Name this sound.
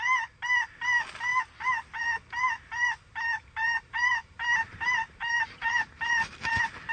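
predator call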